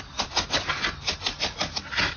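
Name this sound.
soil granules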